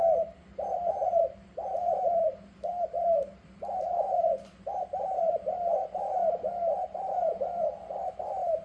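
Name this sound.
spotted dove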